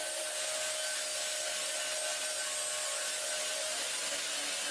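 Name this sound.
angle grinder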